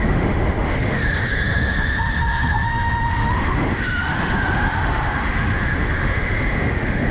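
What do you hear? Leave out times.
Electric go-kart lapping a smooth indoor track, heard on board: steady running and tyre noise, with the tyres squealing through corners in four stretches.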